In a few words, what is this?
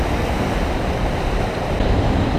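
ocean surf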